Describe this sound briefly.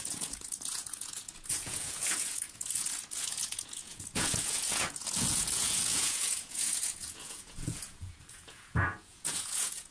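Plastic wrapping crinkling and rustling in irregular bursts as it is pulled off flat-pack furniture parts.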